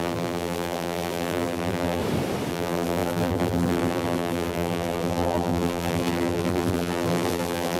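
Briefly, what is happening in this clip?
Ocean surf breaking on a rocky shore, with wind.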